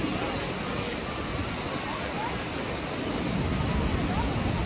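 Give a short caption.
Steady roar of the Iguazú Falls' water plunging over the cliffs, with a crowd of tourists talking faintly under it.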